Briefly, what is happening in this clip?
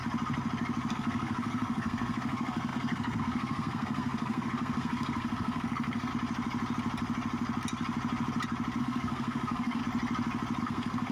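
Backhoe loader's diesel engine running steadily, with faint scattered ticks.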